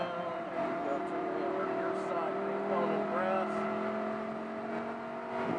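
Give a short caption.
Supercar engine heard from inside the cabin, pulling at steady revs on part throttle.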